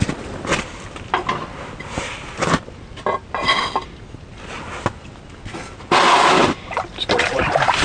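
Handling noises: scattered clicks, knocks and rustling, with one loud rushing noise of under a second a little after five and a half seconds in.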